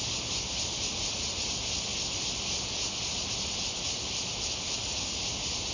Traffic Sound, Cicadas cry
Zoom H2n MS+XY
Taipei City, Da’an District, 台北二號隧道, 17 July 2015